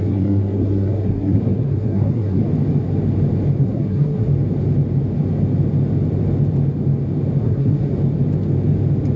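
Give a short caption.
Steady low drone of an ATR 72-600's Pratt & Whitney PW127 turboprop engines and propellers, heard inside the cabin during the descent to land.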